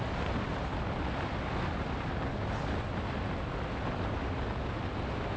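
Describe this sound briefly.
Loud, steady wind rush buffeting the microphone of a bike-mounted camera on a fast asphalt descent at over 70 km/h.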